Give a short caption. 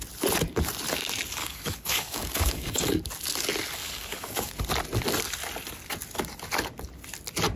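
Soft modelling clay pressed, peeled and crumpled by hand, giving crinkling and crackling sounds.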